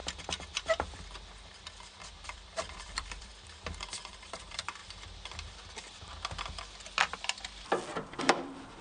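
Screwdriver turning the screw of a hose clamp on a plastic air duct: a run of small clicks and scrapes. Near the end, louder scraping as a plastic vent grille is pushed onto the duct.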